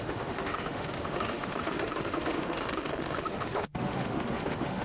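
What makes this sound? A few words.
car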